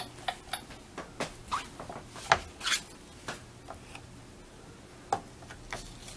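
Scattered light clicks and taps of clear plastic cutting plates being lifted off and handled on a manual die-cutting machine's platform, thicker in the first half and sparse after.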